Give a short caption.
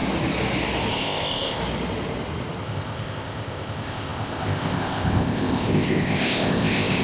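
Roadside highway traffic.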